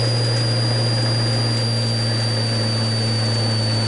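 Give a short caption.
Citroën C4 WRC rally car heard from inside the cockpit: the engine runs at steady, moderate revs with a high drivetrain whine that slowly falls in pitch as the car slows.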